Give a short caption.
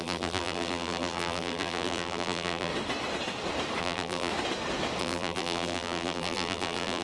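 Container flat wagons of a freight train rolling steadily past, their wheels clattering and clicking over the rail joints in a continuous run.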